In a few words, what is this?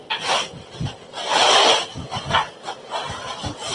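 plastic wrap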